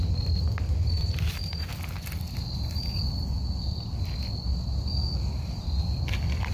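Insects trilling in the woods: a high, steady chirring with brighter pulses every second or so. A few soft footsteps on the trail are heard under it.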